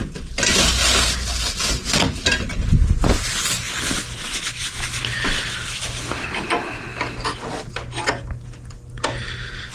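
Hands being wiped with a blue shop towel, a dry rustling and rubbing, broken by small sharp clicks as tools and the rear brake cable fittings are handled.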